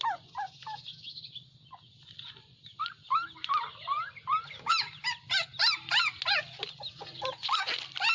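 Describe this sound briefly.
Chickens calling.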